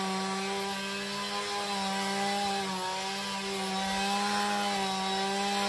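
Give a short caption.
Husqvarna 545RX two-stroke brushcutter running at high revs, its note sagging briefly now and then as it cuts through thick giant hogweed stalks.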